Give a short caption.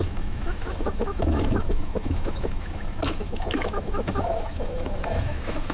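Chickens clucking.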